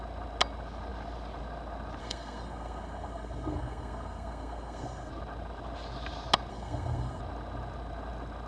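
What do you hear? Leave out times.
A steady low mechanical hum runs throughout, like a motor or appliance running in the room.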